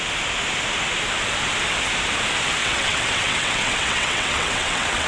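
Fast river rushing over rocks at a waterfall: a steady, even hiss of white water.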